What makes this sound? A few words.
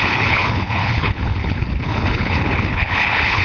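wind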